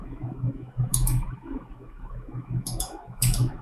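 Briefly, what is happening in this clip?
Computer mouse clicking at an irregular pace, sometimes two clicks in quick succession, over a steady low hum.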